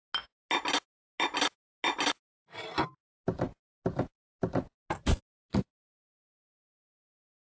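Ceramic bowls being set into a metal wire dish rack: a quick series of about a dozen sharp knocks and clinks, some in close pairs, stopping abruptly about five and a half seconds in.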